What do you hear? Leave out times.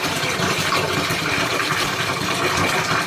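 Bathtub tap running, water pouring steadily into the tub.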